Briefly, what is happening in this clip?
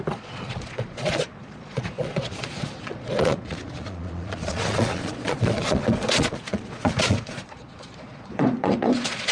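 Cardboard box being opened and a roof vent fan lifted out of its packing: irregular rustling and scraping of cardboard flaps and packing sheets, with occasional knocks.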